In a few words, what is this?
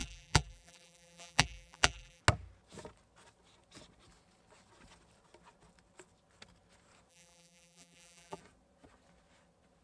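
wood striking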